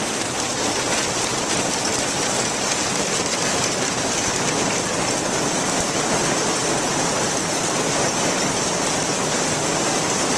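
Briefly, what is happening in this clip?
Heavy hailstorm pelting down: a loud, dense, unbroken rush of hailstones falling without let-up.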